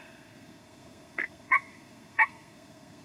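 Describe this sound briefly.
Turkey call worked to imitate a hen: a few spaced clucks.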